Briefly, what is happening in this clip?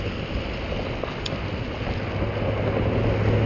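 Wind and road rumble on a helmet-mounted camera while riding a road bicycle.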